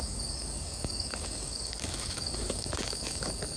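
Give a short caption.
A cockatoo chewing on a tree branch with its beak, crunching and tearing at the wood.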